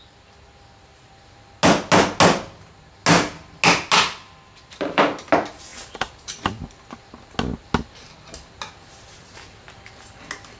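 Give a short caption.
Angle grinder cutting through the welded seam of a microwave oven transformer's steel core, a steady high whine.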